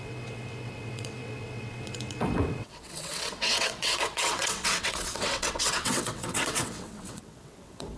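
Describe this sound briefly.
Sheets of printed paper being handled and rustled in quick irregular bursts.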